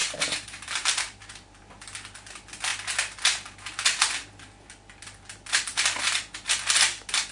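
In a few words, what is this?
Rubik's cube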